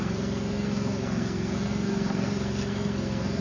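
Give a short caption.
An engine running at a steady, even speed, a constant low drone with no change in pitch.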